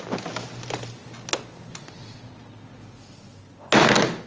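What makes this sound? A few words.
monster roar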